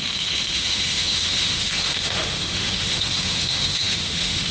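Raw chicken wings sizzling steadily on hot grill grates over a gas grill's lit burners, with a few light clicks as wood pellets are dropped into a grate channel.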